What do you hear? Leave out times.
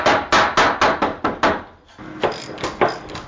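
Workshop sounds from assembling a timber workbench: knocks and clatter of timber and metal fittings.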